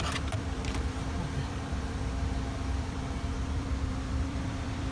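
Steady low hum of background machinery such as a fan or blower, with a faint constant tone, and a few short clicks and scrapes in the first second as plastic dashboard trim is handled.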